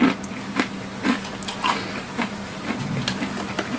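A person chewing a snack with the mouth closed: faint short crunches about twice a second.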